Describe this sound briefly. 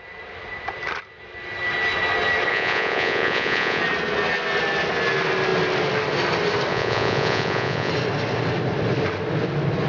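Boeing 757-300 jet engines at take-off thrust as the airliner climbs out overhead.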